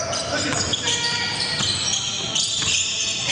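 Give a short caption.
Live basketball game sound in a gym that echoes: the ball bouncing on the hardwood floor, sneakers squeaking, and players' indistinct calls.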